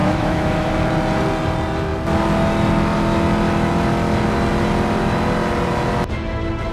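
V8 engine of a Dodge Challenger SRT muscle car running at steady revs while cruising, its pitch holding constant. It gets louder about one and a half seconds in and dips briefly about five and a half seconds in.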